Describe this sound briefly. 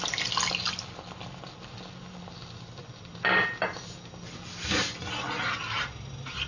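A spoon scraping and stirring in a non-stick wok, with one sharp knock against the pan.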